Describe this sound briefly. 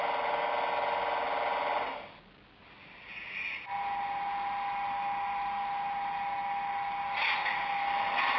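Sound decoder of a Piko H0 class 141 electric locomotive model, playing the locomotive's standstill sounds through its small onboard loudspeaker.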